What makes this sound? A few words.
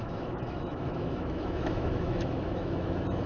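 car horn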